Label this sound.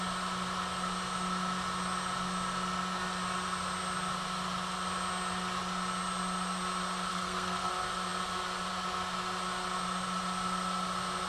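router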